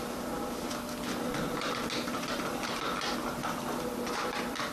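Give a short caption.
Hands handling something on a tabletop: irregular light clicks and taps.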